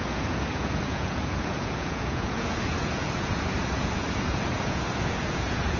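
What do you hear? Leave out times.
Waterfall rushing.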